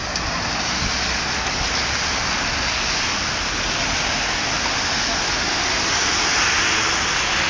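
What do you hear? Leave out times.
Steady hiss of rain and of car tyres on a wet road, swelling and fading several times as vehicles pass.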